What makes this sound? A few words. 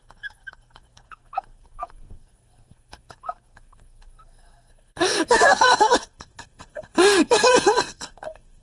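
cat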